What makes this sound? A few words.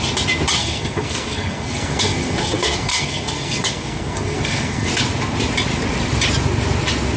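cooking utensils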